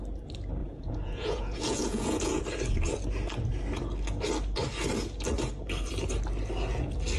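Wet, sticky squelching and tearing as fingers pull meat off a sauce-covered braised goat's head, with irregular lip smacks and the sucking of sauce from the fingers.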